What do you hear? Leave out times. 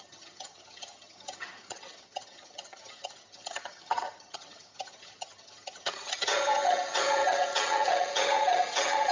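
Black Forest mechanical cuckoo clock ticking steadily.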